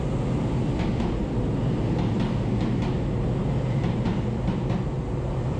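Kobe Electric Railway (Shintetsu) electric train running along the station platform: a steady, loud rumble of wheels on the track, with a scattering of sharp clicks.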